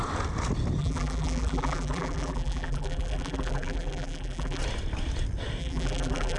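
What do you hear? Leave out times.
Wind buffeting the microphone of a camera on a downhill mountain bike at speed, with the tyres rolling over dirt and the bike rattling and knocking over bumps.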